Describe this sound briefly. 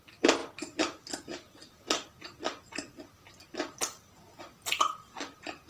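Close-miked chewing and biting of crunchy food: a quick, irregular run of crisp crunches and mouth clicks.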